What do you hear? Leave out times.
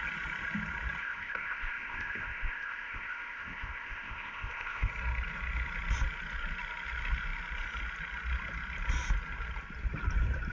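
Sound heard underwater on a scuba dive: a diver's exhaled bubbles rumbling and gurgling in irregular bursts, over a steady droning hum.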